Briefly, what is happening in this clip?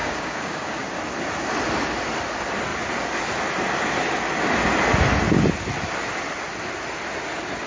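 Sea water rushing and breaking in a moving ship's wake, with steady wind on the microphone.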